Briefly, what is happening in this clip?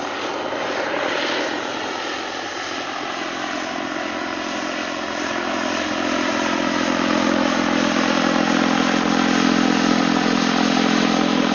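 Turbine-powered large-scale RC model of a Eurocopter H120 Colibri helicopter in flight: a steady high turbine whine over the beat of the main and tail rotors.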